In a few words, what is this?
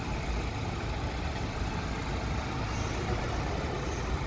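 train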